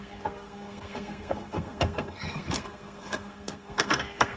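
Screwdriver working the screws of the center console's shifter trim plate in a 1969 Camaro: scattered small clicks and scrapes of metal on trim, over a faint steady hum.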